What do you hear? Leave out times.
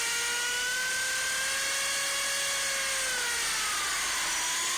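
MJX F45 RC helicopter's motor and rotor whining, heard from its on-board camera over a steady hiss. The whine's pitch slides up and down.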